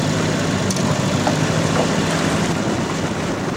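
Small tiller-steered outboard motor running at a steady, even pitch while trolling, with a wash of wind and water around the boat.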